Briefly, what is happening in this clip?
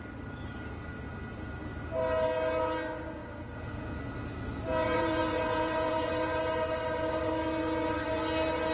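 Union Pacific freight locomotive's air horn sounding a chord of several notes.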